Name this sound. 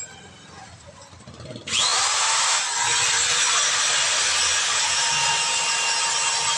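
electric drill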